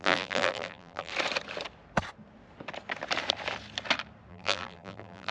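Small parts and containers being handled and moved about: irregular rustling, clattering bursts with a few sharp clicks.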